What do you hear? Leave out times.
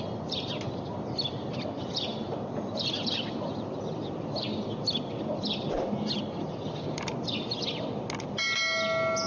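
Small birds chirping repeatedly over a steady low background noise.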